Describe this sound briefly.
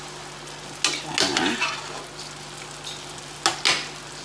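A spoon clinking and scraping against a cast-iron skillet while sauce is spooned over simmering chicken wings.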